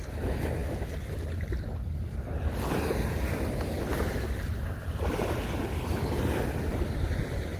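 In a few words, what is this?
sea waves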